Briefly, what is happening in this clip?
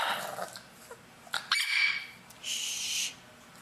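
Bulldog puppy barking and yapping in about four short bursts.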